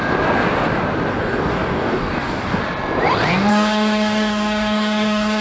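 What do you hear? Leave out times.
Radio-controlled model plane's motor and propeller heard from an onboard camera in flight: a rush of air with the motor pitch rising and falling.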